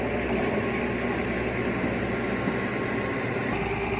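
Wheeled excavator's diesel engine running steadily as the machine digs, with a slight change in its tone about three and a half seconds in.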